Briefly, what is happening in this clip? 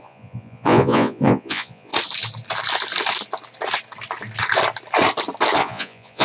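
Foil trading-card pack from a 2016 Playbook football box being handled and torn open by hand: a string of sharp crinkles and clicks.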